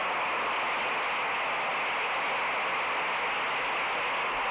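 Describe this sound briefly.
Audience applause, a steady dense clatter of clapping with no singing or orchestra, heard through a low-fidelity live recording.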